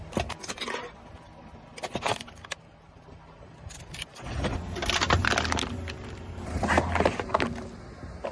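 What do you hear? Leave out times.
Crackling, crunching and clattering as a slowly rolling car tyre crushes small objects on asphalt, among them a drink can and a clear plastic box.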